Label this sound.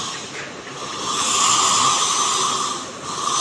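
steam wand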